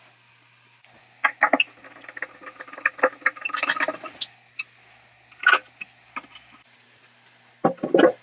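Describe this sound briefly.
Painted sheet-metal housing being handled and turned over on a cloth-covered workbench: scattered light taps, clicks and knocks with soft rustling between them.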